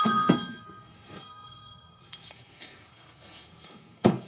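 A bell-like ringing tone made of several steady pitches dies away about two seconds in. Near the end there is a single sharp knock as a grease cartridge is set down on the metal tool cart.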